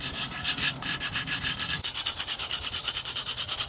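A black drawing stick scribbled quickly back and forth on a rough concrete road surface to shade in a large dark area. It makes a scratchy rasping sound in rapid, even strokes, about seven a second.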